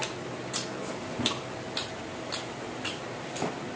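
Close-miked chewing of fried battered squid: a steady rhythm of short, wet mouth clicks a little under two a second, with a slightly louder, lower smack right at the start.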